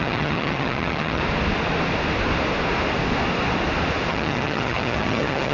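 Waterfall pouring into its plunge pool close by: a loud, steady rush of falling water.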